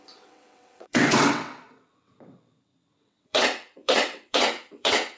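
Pneumatic nail gun driving nails into glued plywood strips: five sharp shots about two a second, each with a short air-release tail. About a second in there is one louder blast that dies away over most of a second.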